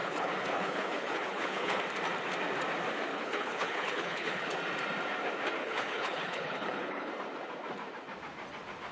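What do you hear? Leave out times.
Steam locomotive working hard as it runs past.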